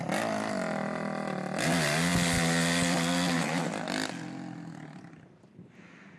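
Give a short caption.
Four-stroke motocross bike at full throttle, its engine climbing in pitch again and again as it revs up through the gears and pulls away.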